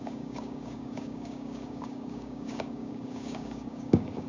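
Spice jar being shaken over a bowl: a run of soft, irregular taps and rattles as ground cumin and coriander powder falls out. One louder thump about four seconds in, over a steady low hum.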